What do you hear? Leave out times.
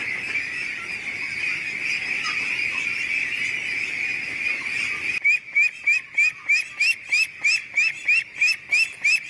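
A shed full of Pekin ducklings peeping in a dense, continuous chorus.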